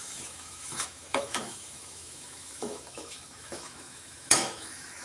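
Steel spoon stirring and scraping a thick masala gravy in a stainless steel kadai, over a steady low sizzle of the frying paste. Several sharp clinks of the spoon against the pan, the loudest just before four and a half seconds in.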